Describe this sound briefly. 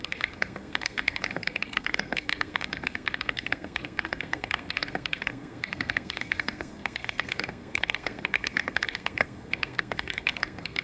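Fast, continuous typing on a KBD67 Lite mechanical keyboard with lubed KTT Kang White linear switches, a polycarbonate plate and plate and case foam: a rapid stream of key clacks broken by a few short pauses.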